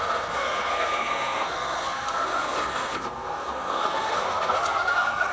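A flock of domestic hens clucking and calling together, some calls drawn out and level.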